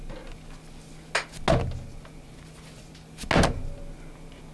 Sound effects > Human sounds and actions
A hat or a piece of fabric tossed on an empty table top.